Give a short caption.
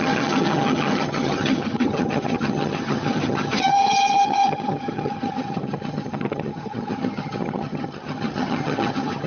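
Heritage railway train running, heard from inside a carriage: a steady rumble and rhythmic clatter of the wheels on the rails.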